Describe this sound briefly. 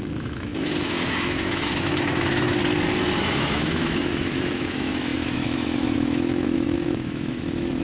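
Motocross sidecar outfit's motorcycle engine running under load on a dirt track, steady in pitch.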